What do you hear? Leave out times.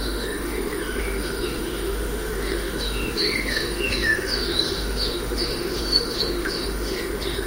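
Several birds chirping, many short calls coming in clusters, over a steady low hum and a faint high whine.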